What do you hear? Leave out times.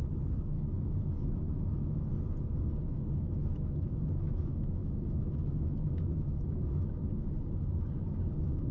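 Steady low rumble of a car on the move: engine and road noise.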